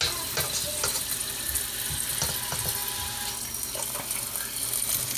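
Butter sizzling softly under a flour tortilla in a frying pan, with a few sharp clicks and taps scattered through, the loudest about a third of half a second in.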